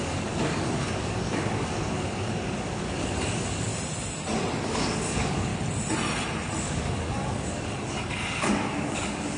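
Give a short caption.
Steady, dense noise of heavy machinery in a concrete pole factory, with no single beat or tone standing out.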